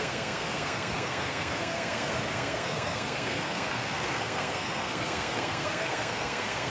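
Stream water rushing and splashing over rocks just below a waterfall: a steady, unbroken rush.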